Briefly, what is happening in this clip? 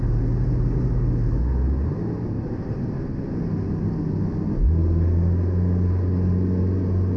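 Tecnam P2008's Rotax 912 flat-four engine and propeller droning steadily in cruise, heard from inside the cockpit.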